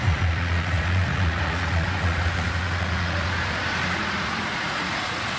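Street noise at a carnival parade: a steady low hum that fades out about three and a half seconds in, over a constant broad hiss.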